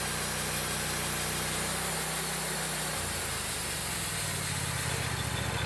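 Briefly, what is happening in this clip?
Wood-Mizer LX150 portable band sawmill running, its engine humming under the hiss of the band blade sawing through a log.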